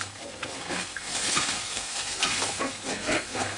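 Pigs feeding on fresh leafy fodder such as Napier grass: leaves rustling and crunching as they root and chew, with short pig calls in the second half.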